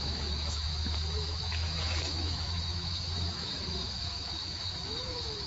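Steady high-pitched chorus of forest insects, such as crickets or cicadas, with a low rumble underneath that stops about three and a half seconds in.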